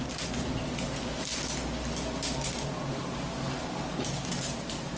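Scattered light clicks and scratches, about ten of them spread irregularly, as a kitten steps and paws about on a glass tabletop and bats at a wand toy, over a faint steady low hum.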